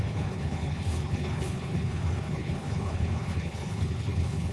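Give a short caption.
A steady low machine hum.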